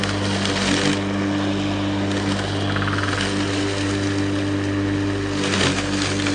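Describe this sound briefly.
Steady low machine hum made of several fixed, evenly spaced tones, unchanging throughout, with a few brief noisy swells over it.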